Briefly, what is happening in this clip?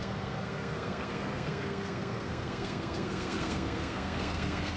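Bus engine and road noise heard from inside the passenger cabin.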